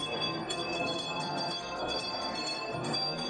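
Brass temple hand bell rung rapidly and without pause, each strike adding to a steady shimmer of ringing tones, over a group of voices chanting.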